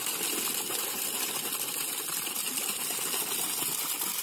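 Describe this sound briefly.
Water and a mass of small fish poured from a metal pot into a netted trap enclosure standing in the canal, splashing and gushing steadily.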